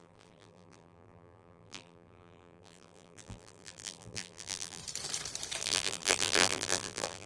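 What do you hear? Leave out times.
A foil Topps Chrome trading-card pack being crinkled and torn open.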